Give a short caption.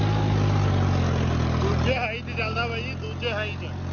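Tractor diesel engine running steadily, heard from the driver's seat.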